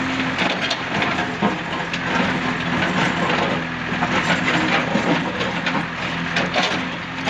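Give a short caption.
JCB 3DX backhoe loader's diesel engine running under load.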